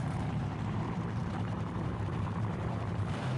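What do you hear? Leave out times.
Drag racing cars' engines running at high power, loud and unbroken through burnouts and launches.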